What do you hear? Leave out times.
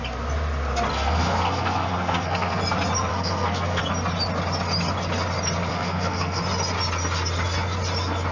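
Komatsu bulldozer's diesel engine running steadily, with continual clicking and clanking from the crawler tracks.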